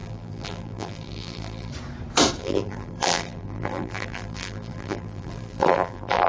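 Plastic snaps and knocks from the Honda S2000's engine air box lid being unclipped and lifted off: two sharp snaps about two and three seconds in, and the loudest clack near the end with a softer knock just after, over a steady low hum.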